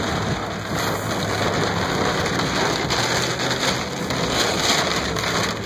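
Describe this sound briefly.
Heavy thunderstorm rain pelting a car's roof and windshield, heard from inside the moving car as a steady, dense hiss.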